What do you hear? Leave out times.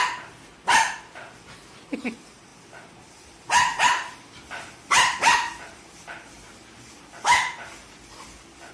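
Dog barking during rough play-wrestling: sharp, loud barks, several in quick pairs, about eight in all.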